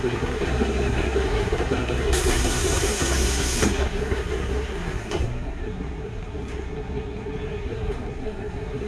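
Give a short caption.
KiHa 183 series diesel railcar's DML30HSI V12 engine idling, heard from inside the car's vestibule.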